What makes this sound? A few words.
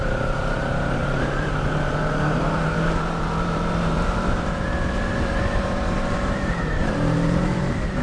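motorcycle engine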